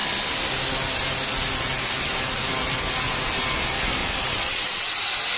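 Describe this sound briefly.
Electric angle grinder with a flap disc running continuously while grinding the steel knife blank cut from a circular saw blade.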